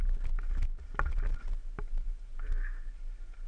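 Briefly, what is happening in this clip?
Downhill mountain bike ridden fast over rough trail, heard from a helmet camera: a steady low wind rumble on the microphone under a constant clatter of rattles and knocks from the bike over roots, rocks and boards.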